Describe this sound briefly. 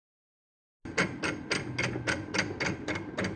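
Fishing-line spooling machine winding line onto a reel spool.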